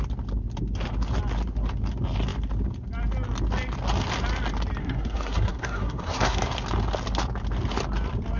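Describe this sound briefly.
Plastic poly mailer bag being ripped open and crinkled by hand: a dense, continuous run of crackles and rustles over a steady low rumble.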